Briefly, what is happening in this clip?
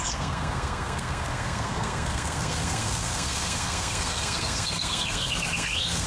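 Chickadee calls.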